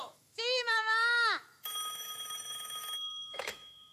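A drawn-out vocal exclamation, then a telephone's bell ringing once for about a second and a half with a fast trill. A sharp clack follows as the handset is lifted, and the bell's ring dies away after it.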